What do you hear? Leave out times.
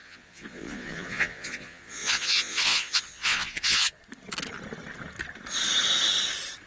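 Scuba diver breathing through a regulator underwater: slow cycles of hissing inhalation and rumbling exhaled bubbles, about six breaths.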